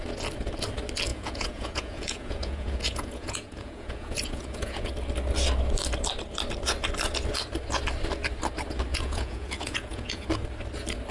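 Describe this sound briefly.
Close-miked chewing and biting of fried chicken and rice eaten by hand, with many sharp crunchy and wet mouth clicks.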